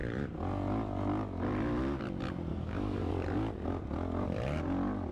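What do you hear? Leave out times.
Yamaha YFZ450R sport ATV's single-cylinder four-stroke engine being ridden hard, its pitch rising and falling again and again as the throttle is worked.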